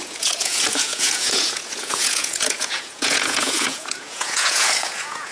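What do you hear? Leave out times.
Dry fallen leaves crunching and rustling under feet and knees, an irregular crackle of small sharp crunches.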